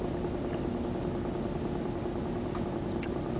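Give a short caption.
Small boat engine running steadily with a low, even hum.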